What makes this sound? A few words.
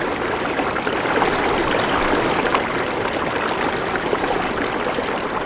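water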